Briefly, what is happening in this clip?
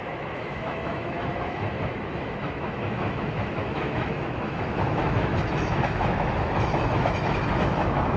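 Container wagons of an EF210-hauled freight train rolling past, with a rhythmic clickety-clack of wheels over rail joints and a steady ringing squeal.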